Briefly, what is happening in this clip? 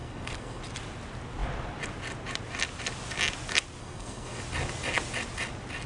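Adult beaver gnawing through a thick poplar limb.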